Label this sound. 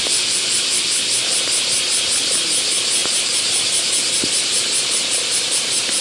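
insects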